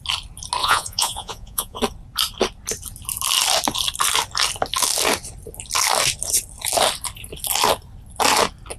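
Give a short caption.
Close-up chewing of crisp battered deep-fried anchovies, eaten whole with the bones: dense, irregular crunching.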